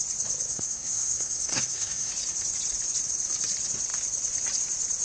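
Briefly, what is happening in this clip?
Crickets chirping in a steady, high-pitched, continuous trill, with a few sharp clicks or taps on top.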